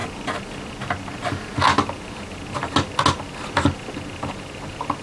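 Light metal clicks and clacks from a Ruger Mini-30's trigger group being pressed down into the receiver. The clicks are scattered and uneven, with a sharper one about two seconds in and a close pair about three seconds in.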